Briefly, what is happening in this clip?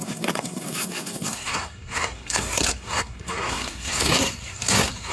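Small hand hoe scraping and chopping into dry, crumbly soil in irregular strokes, with the crunch of loosened earth, while digging out sweet potatoes.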